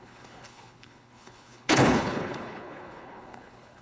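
The hood of a 1958 Edsel Citation being slammed shut: one sharp slam about two seconds in, ringing out over about a second and a half.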